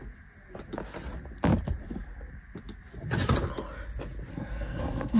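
A single sharp tap about one and a half seconds in, then soft knocks and rustling as a small wireless keyboard is handled and slid off an open ring-binder planner on a desk.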